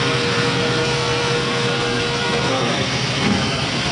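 Steady noise of woodworking factory machinery, with a thin steady whine that stops about three seconds in.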